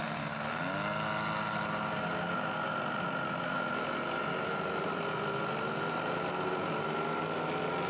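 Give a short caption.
Piston engine of a high-wing light aircraft in flight after takeoff.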